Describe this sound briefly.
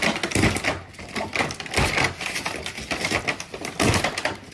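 Toy packaging being rummaged through by hand: irregular crinkling, rustling and sharp knocks.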